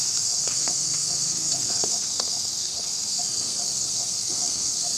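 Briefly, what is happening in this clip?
A steady, high-pitched chorus of insects, with a faint fast-pulsing lower note and a few soft clicks.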